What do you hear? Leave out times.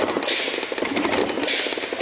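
Air brake ABS modulator valves rapidly pulsing air on and off to the service brake chambers during an ABS event: dense rapid clicking over a hiss of air.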